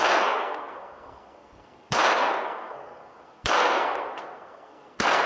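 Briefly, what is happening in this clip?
Smith & Wesson M&P 22 pistol firing CCI standard-velocity .22 LR rounds in slow, deliberate fire.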